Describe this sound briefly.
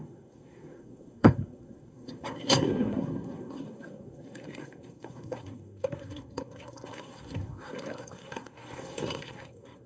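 Pot of chicken broth simmering and being stirred: faint liquid bubbling and sloshing.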